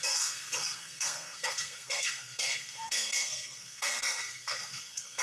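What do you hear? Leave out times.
Metal utensils clattering and scraping with a frying sizzle underneath.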